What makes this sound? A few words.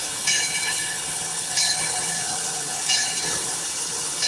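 steam locomotive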